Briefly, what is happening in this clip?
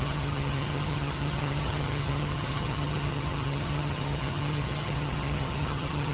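Helicopter in flight: a loud, steady drone of rotor and engine, heaviest at the low end, holding level without change.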